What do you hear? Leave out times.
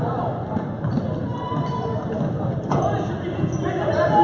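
A basketball bouncing on a gym floor during play, under the steady chatter of spectators in a large hall.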